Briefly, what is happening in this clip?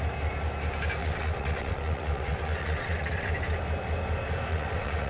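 EMD CLP-class streamliner diesel locomotive leading two more diesel locomotives past at low speed, their engines running with a deep, evenly pulsing throb.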